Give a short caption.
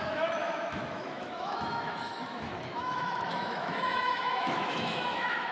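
Basketball bouncing on a hardwood gym floor during play, with many overlapping voices of players and spectators carrying through the large gym.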